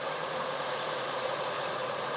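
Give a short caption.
Nissan Patrol 4x4 engine running steadily as the vehicle wades through flood water, growing louder as it comes closer.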